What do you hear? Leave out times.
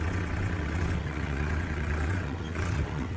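An engine-like drone.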